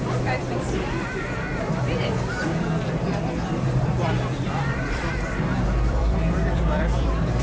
graz iv. - markt am lendplatz
markt am lendplatz